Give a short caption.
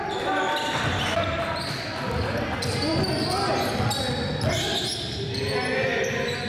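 Basketball game in a gymnasium: the ball bouncing on the hardwood court, mixed with players' voices calling out, all echoing in the large hall.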